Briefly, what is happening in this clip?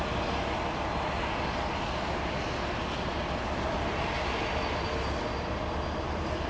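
Leonardo AW169 twin-engine helicopter's turboshaft engine starting with the rotors not yet turning: a high turbine whine climbs slowly in pitch over a steady rush.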